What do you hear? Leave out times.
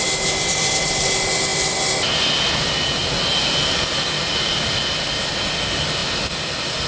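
Jet airliners taxiing, their engines giving a steady whine.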